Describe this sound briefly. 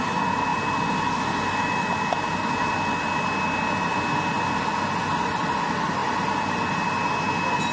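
Vertical wet glue labeling machine running, its motors and conveyor carrying tin cans through: a steady mechanical drone with a constant high whine.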